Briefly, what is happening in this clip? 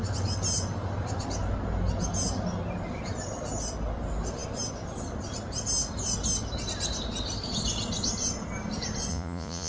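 Outdoor ambience of birds chirping and calling.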